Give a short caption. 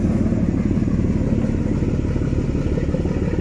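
D12E diesel locomotive sounding its horn.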